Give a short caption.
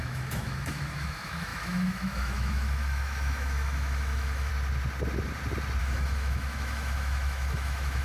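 Rear-loader garbage truck running while its hopper is loaded.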